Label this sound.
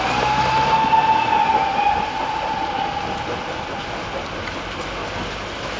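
train whistle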